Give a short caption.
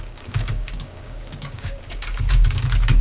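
Typing on a computer keyboard.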